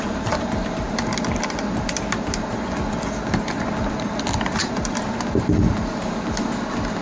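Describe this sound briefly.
Small clicks and taps of a camcorder and its 3D-printed plastic tripod quick-release plate being handled.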